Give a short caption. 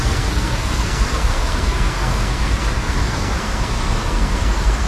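Steady rushing of a mountain stream running full after heavy rain, over a low rumble.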